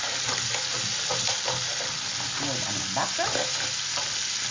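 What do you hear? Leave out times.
Oil sizzling steadily in a pan as dried catfish fries with onions and chili pepper, with a spoon stirring and scraping against the pan in many short clicks.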